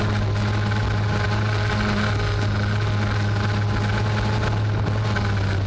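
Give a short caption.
Quadcopter drone's motors and propellers humming loudly and steadily while it hovers.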